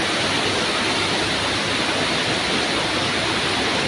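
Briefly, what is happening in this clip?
Steady rush of flowing river water, an even, unbroken noise.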